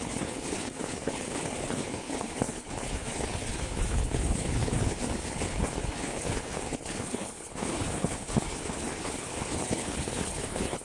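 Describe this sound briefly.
Heavy rain falling steadily, a dense hiss with scattered sharp drop ticks.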